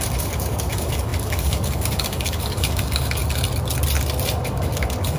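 Barbecue rub shaken from a shaker bottle, the granules pattering as a fast run of faint ticks onto raw chicken thighs on a foil-lined wire rack, over a steady low rumble.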